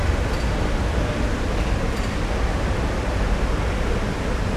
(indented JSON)
{
  "title": "Atocha station in Madrid Spain",
  "date": "2008-10-29 00:04:00",
  "description": "Atocha train station, the site of the bombings in 2004 in Madrid Spain",
  "latitude": "40.41",
  "longitude": "-3.69",
  "altitude": "633",
  "timezone": "Europe/Berlin"
}